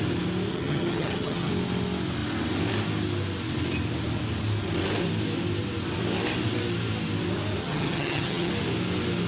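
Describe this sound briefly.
Several 500cc single-cylinder speedway motorcycles revving at the starting gate.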